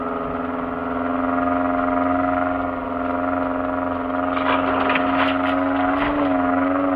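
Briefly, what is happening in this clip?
Off-road vehicle's engine running steadily under load while driving up a snowy dirt track, heard from inside the cabin.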